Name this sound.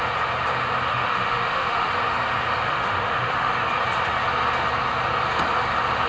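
tractor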